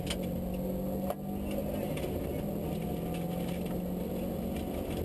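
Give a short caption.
Rally car engine heard from inside the cabin, revving up and down through gear changes at speed on a gravel stage, with stones and gravel clicking against the car.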